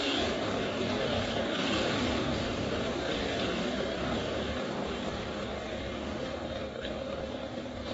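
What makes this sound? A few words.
tractor engine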